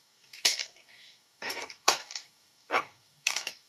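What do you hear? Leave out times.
Die-cast Norev toy cars being lifted off a cardboard shelf and set down on a wooden floor: about a dozen irregular clicks and light clatters.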